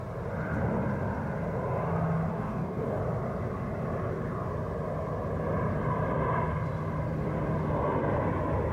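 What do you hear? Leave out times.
Airplane flying overhead.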